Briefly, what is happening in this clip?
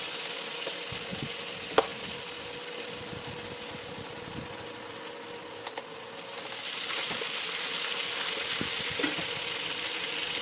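Water boiling hard in a pot of chicken feet on an induction cooktop.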